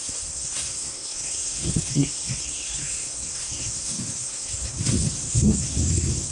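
Steady high-pitched insect chorus, with rustling and crunching of dry grass and footsteps that grow louder in the second half.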